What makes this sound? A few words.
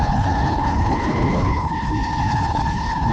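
drone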